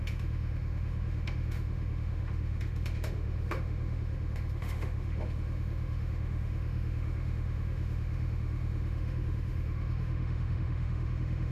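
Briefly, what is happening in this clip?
1994 Geo Tracker's 8-valve 1.6 L four-cylinder engine idling steadily.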